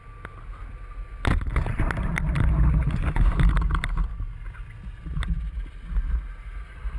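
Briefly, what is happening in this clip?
Underwater sound picked up by a speargun-mounted camera.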